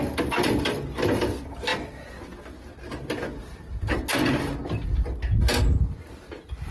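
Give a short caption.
Metal clicks, clanks and rattles of a steel bandsaw blade being worked by hand onto the blade wheels and into the guides of a sawmill.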